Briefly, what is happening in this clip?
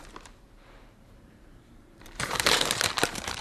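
Plastic M&M's sweet packet crinkling as it is handled and shaken.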